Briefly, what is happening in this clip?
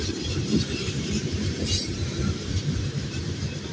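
Kansas City Southern manifest freight train rolling past: a steady low rumble of boxcar and tank car wheels on the rails.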